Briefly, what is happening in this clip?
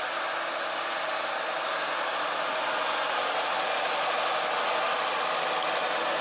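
Case IH Steiger 370 HD articulated four-wheel-drive tractor pulling an Ecolo-Tiger 870 disk ripper through corn stalks: a steady diesel engine under tillage load mixed with the rush of discs and shanks in the soil.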